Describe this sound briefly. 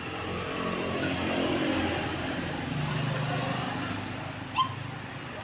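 Small fluffy spitz-type dog giving short, high-pitched yips.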